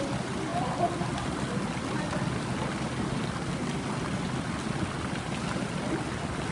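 Water splashing as a swimmer does backstroke in a pool, heard as a steady wash of water noise with small splashes from the arm strokes.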